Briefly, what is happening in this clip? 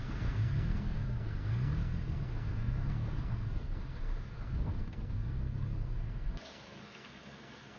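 Off-road 4x4's engine running under load as it crawls through a shallow stream, its note rising and falling repeatedly.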